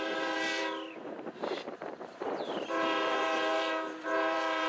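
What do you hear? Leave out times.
Multi-note air horn of a CSX GE ES44AH diesel locomotive sounding for a grade crossing.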